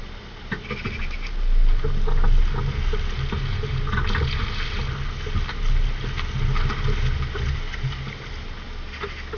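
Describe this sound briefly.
Car rolling slowly along a rough, stony and muddy unpaved lane, heard from a microphone on the car's body: a low, uneven rumble from the tyres and wind buffeting.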